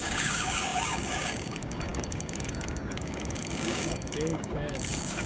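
Spinning reel's drag clicking rapidly as a hooked salmon runs and pulls line, densest from about one to three seconds in.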